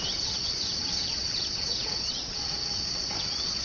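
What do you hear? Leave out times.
Insects trilling steadily in two high, unbroken tones.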